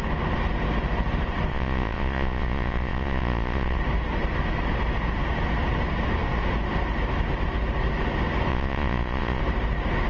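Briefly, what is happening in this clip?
Helicopter in flight heard from inside the cockpit: steady engine and rotor noise with a constant high whine over it.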